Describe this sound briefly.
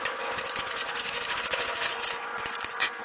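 Ratchet wrench clicking rapidly in runs, backing out a bolt at the top of the motorcycle lift's arm where the handle stem mounts.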